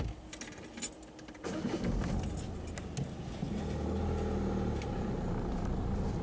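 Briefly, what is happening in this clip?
A few light clicks and rattles.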